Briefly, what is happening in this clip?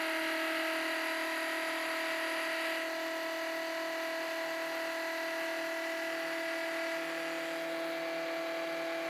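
Home-built Rodin-coil pulse motor running on battery power, its magnet rotor spinning inside the copper-wound toroid and making a steady whine of several tones.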